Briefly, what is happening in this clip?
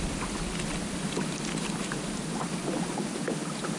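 Water lapping against a fishing kayak's hull, with scattered light clicks and taps.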